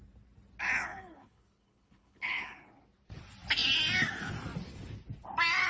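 Grey tabby cat yowling angrily: four drawn-out meows a second or so apart, the third the longest and loudest.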